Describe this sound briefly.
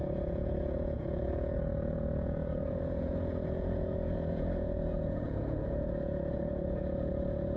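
Motorcycle engine running steadily under way.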